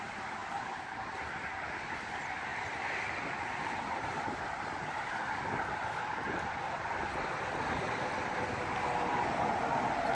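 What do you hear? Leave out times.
Highway traffic passing close by.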